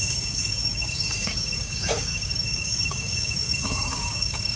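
Steady high-pitched drone of insects shrilling in the forest, holding two constant pitches throughout, over a low background rumble, with a few faint short chirps and clicks.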